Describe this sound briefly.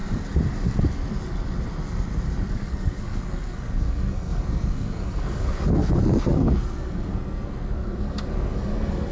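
A car driving.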